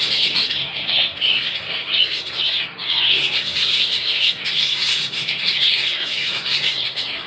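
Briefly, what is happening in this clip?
A colony of budgerigars chattering all at once, a dense mass of overlapping chirps and squawks.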